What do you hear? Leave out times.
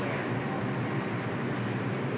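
R142A subway train standing in the station with its doors open, giving a steady low hum over the general din of the underground platform, with people talking.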